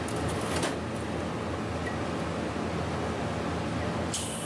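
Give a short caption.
Welding on a Harley shovelhead engine case.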